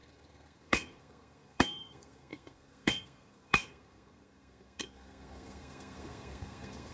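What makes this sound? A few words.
hammer on anvil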